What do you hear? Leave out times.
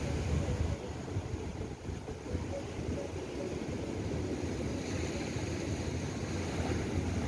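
Ocean surf breaking and washing over a rocky shore.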